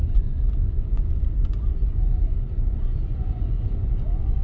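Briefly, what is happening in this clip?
Steady low rumble of a car's engine and tyres, heard from inside the cabin while it drives slowly.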